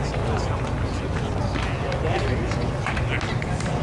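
Outdoor ballpark ambience: distant voices and chatter over a steady low rumble, with a few sharp clicks about three seconds in.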